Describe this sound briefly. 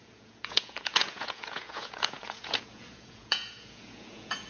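Metal spoon clinking and scraping against a ceramic bowl as yogurt is scooped in and stirred.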